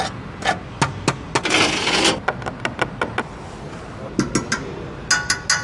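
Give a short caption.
Hands tapping, knocking and rubbing on a Bugatti's parts (the horseshoe grille, the rear light bar and bodywork, the steering wheel): a string of sharp clicks and taps.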